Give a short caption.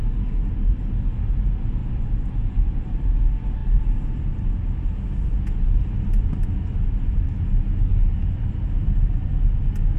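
A car driving along a road, its steady low rumble of tyre and road noise.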